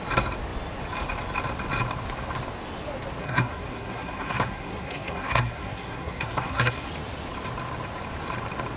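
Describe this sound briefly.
Chipmunks shucking dried corn: faint, scattered clicks and knocks over a steady background hiss.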